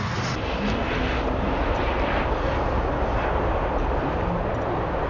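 Steady engine-like rumble with an even hiss above it, holding level throughout.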